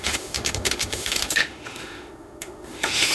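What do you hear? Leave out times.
Typing on a keyboard: quick, irregular keystroke clicks.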